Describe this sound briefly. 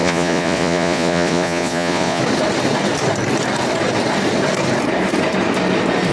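Padlock-production machining machines running.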